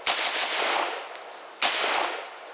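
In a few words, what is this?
rifle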